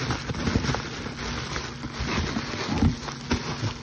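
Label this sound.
bubble wrap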